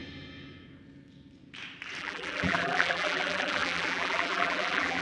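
The wind ensemble's last chord dies away. After a moment of silence, an audience starts applauding a little under two seconds in; the applause builds and then holds steady.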